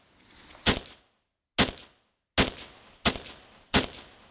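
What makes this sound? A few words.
gunshot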